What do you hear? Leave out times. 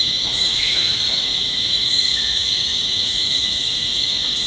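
Dusk chorus of tropical forest insects: a dense, steady high-pitched buzz that never lets up, with a fainter steady tone beneath it and short, higher chirps repeating over the top.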